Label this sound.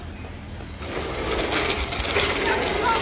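child voice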